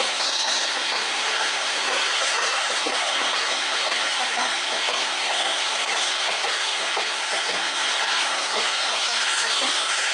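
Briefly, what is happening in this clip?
Steam-hauled passenger train heard from an open carriage window: a steady running rush with the clatter of carriage wheels on the rails.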